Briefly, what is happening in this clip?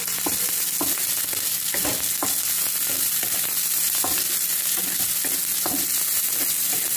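Sliced onion and minced garlic sizzling in hot oil in a wok.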